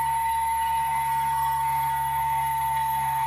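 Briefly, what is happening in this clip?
Steady high-pitched whine of an RC aircraft's motor and propeller, picked up by the camera on board, holding one pitch with no change in throttle.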